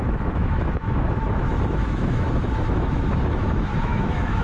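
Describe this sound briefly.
Wind rushing over the microphone of a bicycle-mounted action camera at race speed, mixed with tyre and road noise from the pack of racing bicycles. A steady high hum runs underneath.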